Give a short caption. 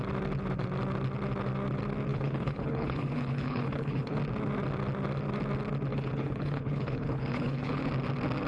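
Unlimited hydroplane's turbine engine running at racing speed, heard from inside the closed cockpit: a loud, steady drone that drifts up and down a little in pitch, over the rush of wind and water.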